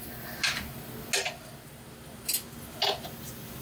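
Four short, irregular metallic clicks and knocks from hands working parts and tools up under the car at the rear differential, over a faint steady background hum.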